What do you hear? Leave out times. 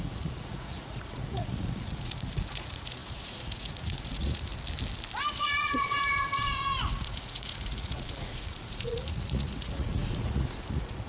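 Pop-up lawn sprinkler spraying a jet of water, a steady hiss.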